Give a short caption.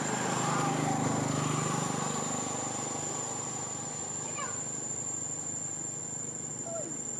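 Insects droning with one steady high-pitched tone.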